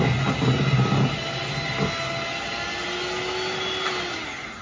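Electric hand mixer running, its beaters whipping thin icing in a glass bowl; it is switched off near the end and the motor winds down.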